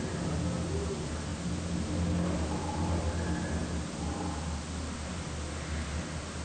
R. Conde da Praia da Vitória, Angra do Heroísmo, Portugal - Seismological station
Seismological station, the sound of the wind on the terrace of the building activating the vibration of a metal surface, and some pidgeons.